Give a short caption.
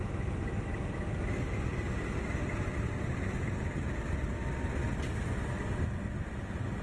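Train of fuel tank wagons hauled by a diesel locomotive, moving past at close range: a loud, steady rumble.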